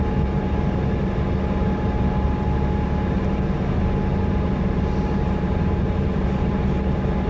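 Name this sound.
bus engine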